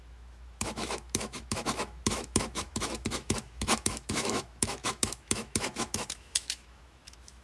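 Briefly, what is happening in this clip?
Ballpoint pen writing on paper.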